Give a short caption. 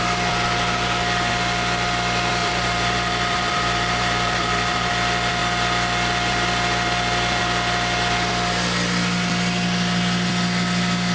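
Imperial P56 electric motor, converted to asymmetric pulsed drive, running steadily at about 3600 RPM while turning a generator head.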